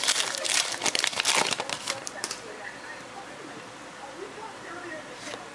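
Foil wrapper of a trading card pack being torn open and crinkled. The crackling is loudest for the first two and a half seconds, then gives way to quieter handling.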